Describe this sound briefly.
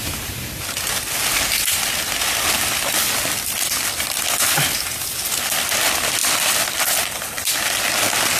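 Leaves rustling and twigs snapping as a person pushes through dense forest undergrowth and grabs at leafy plants, in many irregular short crackles.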